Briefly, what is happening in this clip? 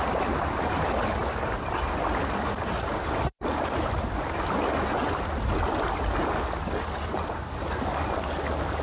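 Outdoor wind rumbling and buffeting on the microphone, with irregular soft scuffs that fit footsteps on a wet path.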